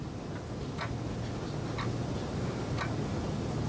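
Clock ticking steadily, one tick a second, over a faint low hum.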